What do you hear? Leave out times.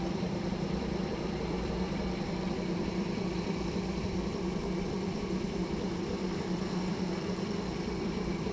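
Electric go-kart motor whining steadily at speed, heard on board the kart.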